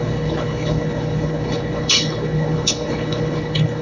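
Eating sounds: a few short, sharp, crisp clicks and crunches, one about two seconds in and the loudest at the very end, as a raw green vegetable is bitten. A faint steady hum runs underneath.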